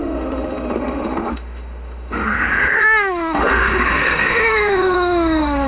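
A cat yowling in three drawn-out calls, with a short pause about one and a half seconds in; the last call is the longest and slides slowly down in pitch.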